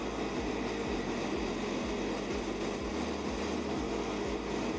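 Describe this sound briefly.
Havells Stilus 500-watt mixer grinder running at speed 1, grinding whole coriander seeds in its stainless-steel jar.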